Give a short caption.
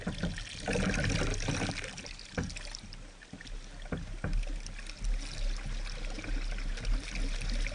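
Hand-powered homemade paddle wheel, with eight fiberglass-covered pine blades, churning the water.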